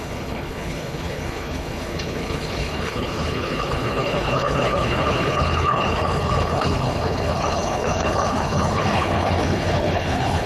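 Hi-rail pickup truck running along the track on its steel guide wheels: a steady rumble of engine and wheels on rail, with a thin steady whine, growing louder as it approaches. A single sharp clack about six seconds in.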